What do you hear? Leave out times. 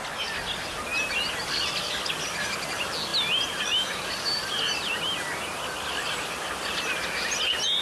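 Many small birds chirping and twittering with short rising and falling calls, faint, over a steady low background noise.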